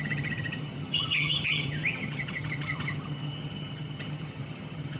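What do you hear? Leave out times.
Yellow-vented bulbuls calling.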